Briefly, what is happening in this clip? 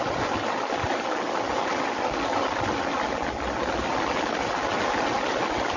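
Steady rain falling: an even hiss of many drops, with a few soft low thuds.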